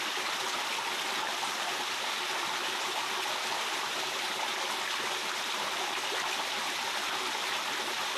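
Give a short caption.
A forest stream flowing: a steady, unbroken sound of running water.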